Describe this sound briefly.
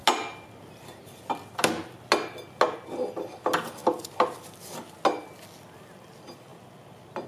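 Hand tools and metal brake parts clicking, tapping and scraping as a go-kart's rear brake caliper and carrier are fitted to the axle. The sound comes in irregular bunches of quick sharp clicks with short quieter gaps between them.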